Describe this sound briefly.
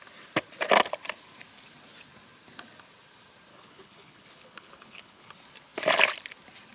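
Hand work on a belt-driven pressure-washer plunger pump.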